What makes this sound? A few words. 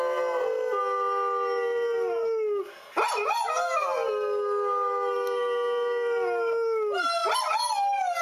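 dog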